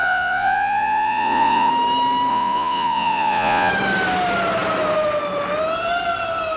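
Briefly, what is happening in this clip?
Emergency vehicle siren wailing.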